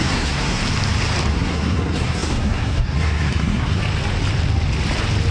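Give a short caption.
Steady rushing noise with a low rumble throughout: wind buffeting the phone's microphone over city background noise.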